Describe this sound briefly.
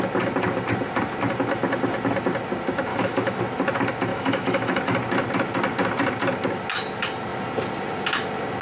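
Quick, irregular rubbing and scrubbing strokes on a reballing jig as flux is cleaned off it, like fast typing.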